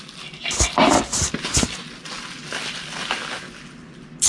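Clear plastic bag crinkling and rustling as a small vinyl figure is handled and unwrapped, with a sharp click near the end.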